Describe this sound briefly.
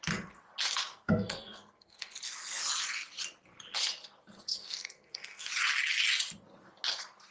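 Banana leaf being peeled off a steamed idli and gathered in the hands: faint crinkling and rustling of the leaf in short bouts, with a few soft clicks.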